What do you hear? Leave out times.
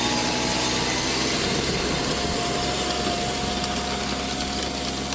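Kubota compact tractor's diesel engine running while it drives a rotavator through the soil.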